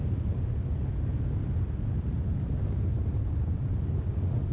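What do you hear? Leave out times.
Steady low rumble of wind buffeting the microphone of a hood-mounted camera on a Lamborghini Huracán at track speed, with the car's road and drivetrain noise beneath it.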